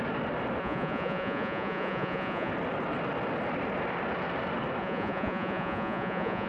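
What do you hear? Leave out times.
F-35B Lightning II hovering in vertical-lift mode, its jet engine and lift fan making a loud, steady noise with faint whining tones over it.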